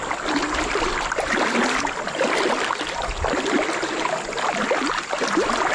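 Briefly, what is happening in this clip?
Fast river current rushing and gurgling close at hand, a steady wash of moving water.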